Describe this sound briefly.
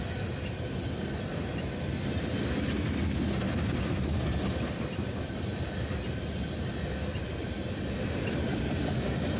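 Freight train tank cars rolling past close by: a steady rumble of steel wheels on the rails with some high-pitched wheel noise.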